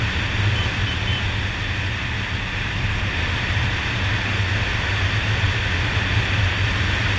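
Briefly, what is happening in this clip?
Wind rushing over an action camera on a moving motorcycle, with the steady low hum of a Honda Dazzler's 150 cc single-cylinder engine cruising underneath. A few faint, short high chirps come through now and then.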